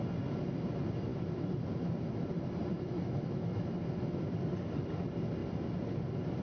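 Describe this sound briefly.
Boeing 777-200 cabin noise on approach: a steady rumble and rush of the engines and airflow heard from a seat beside the engine, with faint steady hums above it.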